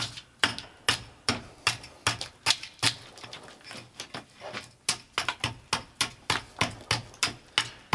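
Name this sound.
bark spud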